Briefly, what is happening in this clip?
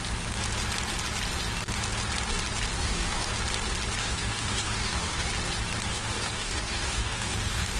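Steady rain falling, an even hiss with a low rumble underneath.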